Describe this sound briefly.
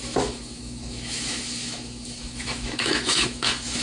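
Shaker of garlic powder being shaken over a steak.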